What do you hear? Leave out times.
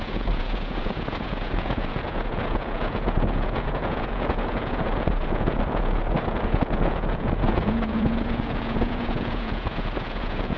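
2000 Toyota 4Runner on the move with a Flowmaster Super 40 exhaust: a steady drone of engine, exhaust and road noise, with wind noise on the microphone.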